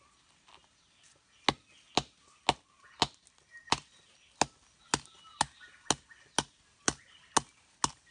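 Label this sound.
knocking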